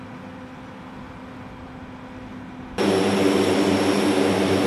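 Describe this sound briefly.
C-130 four-engine turboprop aircraft running on the ramp: a steady engine drone with a propeller hum, changing abruptly at each edit cut.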